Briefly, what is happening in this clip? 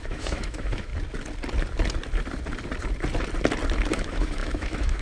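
Trek Remedy 9.7 full-suspension mountain bike riding down a rocky trail: the tyres crunch and rattle over stones and gravel under a dense run of small clicks and knocks from the bike. A low rumble sits underneath throughout.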